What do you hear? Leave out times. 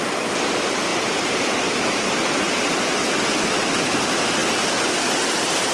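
Shallow surf washing in over a sandy beach: a steady rush of breaking waves and fizzing foam.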